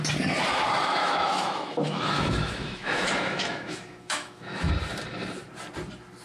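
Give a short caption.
Irregular metal clinks, knocks and rubbing as nuts, bolts and tools are handled and fitted by hand inside the drive tunnel of a Cub Cadet 154 Lo-Boy garden tractor during clutch reassembly.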